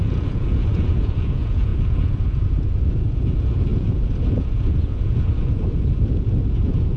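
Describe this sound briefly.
Wind buffeting a GoPro action camera's microphone on a moving road bike, a steady heavy rumble.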